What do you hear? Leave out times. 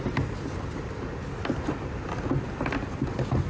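Irregular light clicks and taps of plastic parts being handled by hand in a car's engine bay, as the air cleaner housing and intake hose are refitted one-handed after an air filter change.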